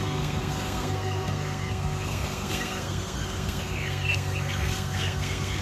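A motor running steadily with a low, even hum, and faint high wavering chirps above it.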